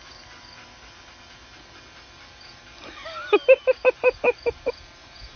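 A voice gives a rapid run of about eight short, pitched yelp-like notes, about six a second, beginning about three and a half seconds in after a short rising note. These notes are the loudest sound.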